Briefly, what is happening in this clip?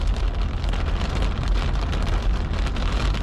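Heavy rain pelting a car's windshield and roof in a thunderstorm core, a dense steady patter full of sharp individual drop strikes, over a steady low rumble.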